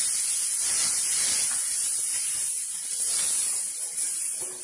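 Onion and spice-powder masala sizzling in hot oil in a metal pan while being stirred with a spatula: a steady frying hiss.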